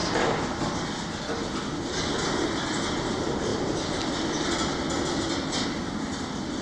Hermankova ulica, Maribor, Slovenia - fence with vines and wind 2
this stretch, connected perpendicularly to the previous, had no vines directly attached, allowing the wind sounds to be clearer, and the adding the 'reverb' of distance to the percussive sounds coming through from the other stretch. both recordings made with contact mics.